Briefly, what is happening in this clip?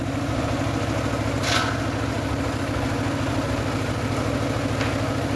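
Homemade engine-driven circular sawmill running steadily under load while its large blade saws sengon logs into beams.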